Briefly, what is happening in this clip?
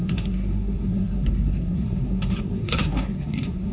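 Scattered small clicks and ticks from hands working wire and solder against a soldering iron on a wooden board, while a ladder-line joint is soldered. A steady low hum runs underneath.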